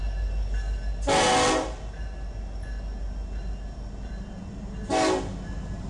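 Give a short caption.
Freight train rumbling past while a Norfolk Southern diesel locomotive's horn sounds.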